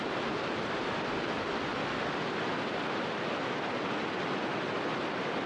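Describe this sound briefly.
Small sea waves breaking and washing in over a wide, flat sandy beach.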